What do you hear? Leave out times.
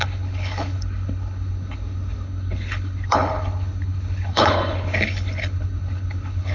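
Gloved hands kneading bun dough in a stainless steel bowl.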